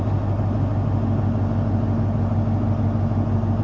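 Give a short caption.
Diesel engine of a Class 43 InterCity 125 power car running steadily at a standstill.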